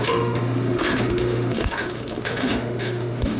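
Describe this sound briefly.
Twin-shaft shredder grinding 3D-printed plastic supports and failed prints: a steady motor hum under irregular sharp cracks and snaps as the plastic breaks, with the shreds clattering out.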